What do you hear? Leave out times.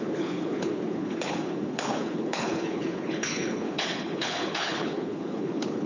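Hand-hammer blows on hot steel over an anvil, struck irregularly and sometimes in quick runs, ringing sharply as the steel is forged. A steady low rushing noise runs underneath.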